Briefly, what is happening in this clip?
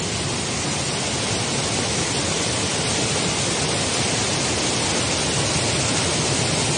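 Mountain stream rushing and cascading over boulders: a loud, steady rush of white water.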